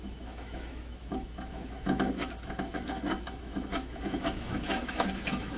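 Hands working thin hookup wire through small holes in a dollhouse's wooden wall: irregular rubbing and rustling with light ticks, close up, over a steady low hum.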